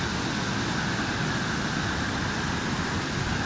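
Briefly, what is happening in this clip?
White-water rapids rushing over rock ledges in a small waterfall.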